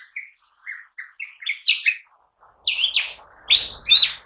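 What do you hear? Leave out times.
Lesser green leafbird ('cucak ijo mini') singing.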